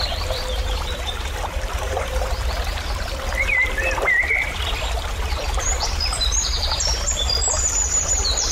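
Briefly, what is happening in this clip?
Outdoor nature ambience.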